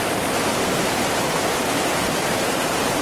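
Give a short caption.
Mountain river water rushing over a low concrete weir and churning through white-water rapids: a steady, even rushing that holds at one level throughout.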